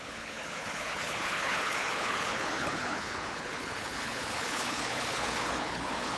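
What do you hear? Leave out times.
Street traffic going by.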